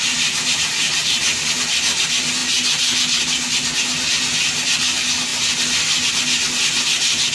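Pressure cooker on a gas flame venting steam past its weight valve: a steady hiss with a fast flutter as the weight lifts and rattles. This is the cooker's 'whistle', the sign that it has come up to full pressure.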